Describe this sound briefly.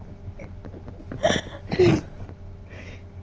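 A young woman's short, silly voiced noises.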